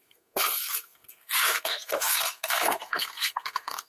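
Paper pages of a picture book being turned and handled: a short rustle about half a second in, then a longer run of paper rustling and crackling.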